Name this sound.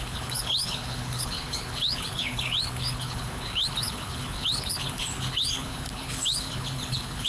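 bird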